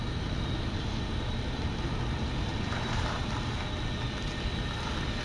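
NJ Transit train led by an ALP-46 electric locomotive approaching, a steady low rumble with a faint high whine over it, mixed with wind noise on the microphone.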